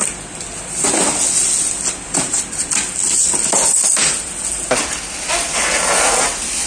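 Packaging being handled inside a carton: cardboard boxes, plastic wrap and styrofoam rustling and knocking as the elliptical's parts are moved. There are scattered sharp knocks, the loudest a pair about three and a half seconds in, then a longer rustle near the end.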